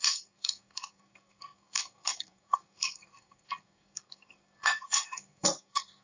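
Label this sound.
plastic clips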